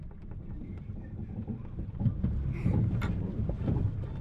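Oars working in the metal oarlocks of a small rowboat, with a knock at each stroke roughly once a second, over a steady rumble of wind on the microphone.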